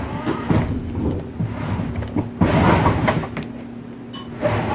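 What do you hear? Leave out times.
Electric drive motors of a homemade radio-controlled robot base whirring in several short bursts as it starts, turns and stops on carpet, with sharp clicks between the runs.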